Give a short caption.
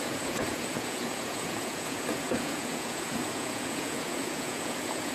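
A few sharp knocks of a woven bamboo door panel being moved into place.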